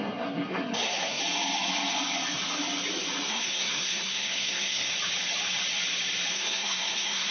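Equator ultra-compact washing machine running, with a steady, loud hiss of rushing water that starts suddenly about half a second in, over a low steady hum.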